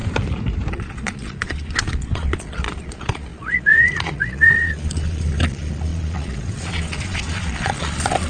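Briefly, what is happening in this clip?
A dog crunching dry kibble from a plastic bowl, a scatter of sharp crunching clicks.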